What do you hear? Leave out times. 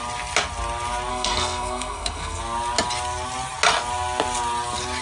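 A spatula clinking and scraping against a metal wok as egg and pork are stir-fried.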